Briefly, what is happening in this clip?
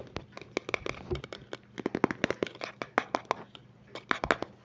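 ASMR sounds close to a microphone: whispering, and clusters of rapid clicking and crackling from fidget toys handled right at the mic.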